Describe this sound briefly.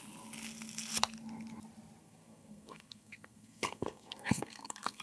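Close-miked metal spoon scraping and scooping thick gelato in a plastic tub.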